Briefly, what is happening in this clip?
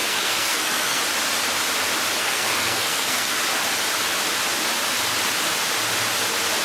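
Steady rushing hiss of water running through a limestone cave, even and unbroken.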